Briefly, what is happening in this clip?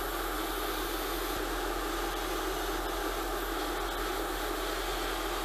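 Airbrush spraying weathering paint: a steady hiss of compressed air whose high end changes a few times, with a steady low hum underneath.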